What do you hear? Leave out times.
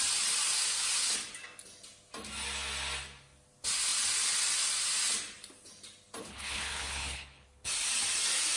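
Automatic twisted-brush handle insertion machine running through its cycle.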